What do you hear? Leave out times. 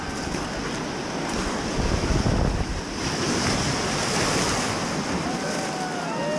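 Whitewater rapids rushing loud and close around a kayak, with heavier surges of splashing as the boat drops through the waves.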